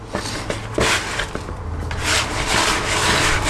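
Wet, 75%-hydration pizza dough being stirred in a bowl with a utensil: a single knock about half a second in, then repeated scraping strokes from about one and a half seconds in.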